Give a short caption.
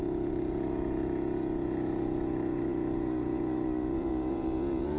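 Bicycle-mounted "China girl" two-stroke tightcase engine with a 21 mm PHBG carburettor, running steadily under load. Its pitch wavers up and down several times as the throttle is worked through deep snow.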